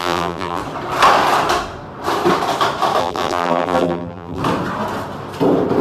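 Plastic wrapping rustling and crinkling as a large toy figure is pulled out of its clear plastic box, with a few loud knocks as it bumps against the box.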